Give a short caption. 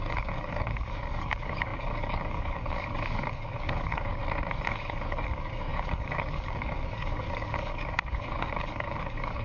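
Off-road vehicle's engine running in a steady drone as it drives along a sandy trail, heard through a camera mounted on its hood, with a few sharp knocks from bumps or the mount.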